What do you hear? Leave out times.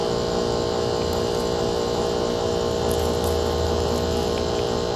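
A steady hum made of several fixed tones that does not change.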